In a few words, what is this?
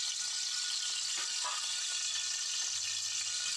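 frying oil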